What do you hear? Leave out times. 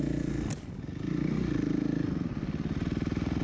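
Snowbike (dirt bike on a snow track kit) engine running under throttle, its note rising and falling as the rider works the throttle.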